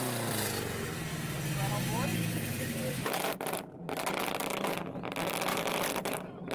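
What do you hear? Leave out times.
A car engine held at high revs while its tires spin in a smoky burnout, the revs surging up and down over and over.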